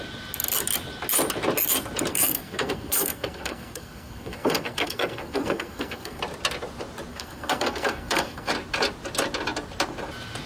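Socket ratchet clicking in several short runs of quick clicks as it backs off the 10 mm nuts holding a brake light assembly on the underside of a trunk lid.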